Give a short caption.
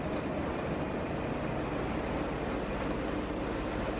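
Scania truck's diesel engine with HPI unit injectors running steadily at idle.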